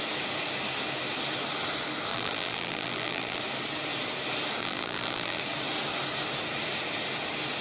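Quick 861DA hot air rework station blowing a steady hiss of hot air, airflow set to about 80, as its nozzle heats an FFC connector's solder joints to melt them for removal.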